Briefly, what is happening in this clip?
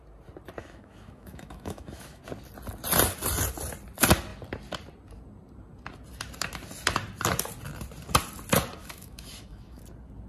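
Instant ramen pouch of paper and plastic being opened by hand.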